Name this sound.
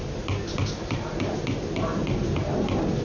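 stylus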